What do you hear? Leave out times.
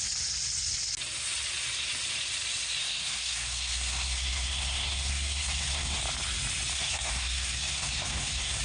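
Breakfast frying in a pan.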